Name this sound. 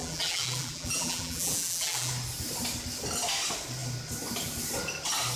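packaging machine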